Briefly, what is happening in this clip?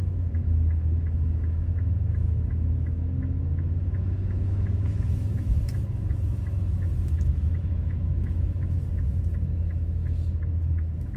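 2018 Infiniti Q50 Red Sport 400's 3.0-litre twin-turbo V6 heard from inside the cabin. A low steady hum with a regular faint ticking while the car waits.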